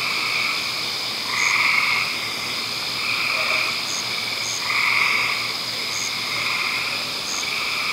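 Frogs calling: about six short calls, each under a second, repeating every one to two seconds, over a steady high-pitched insect hum.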